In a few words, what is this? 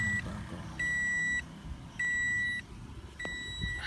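car warning chime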